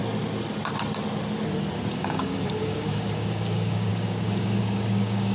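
Plastic makeup packaging clicking as it is handled: three sharp clicks close together about half a second in, then a few fainter ticks, over a steady low hum.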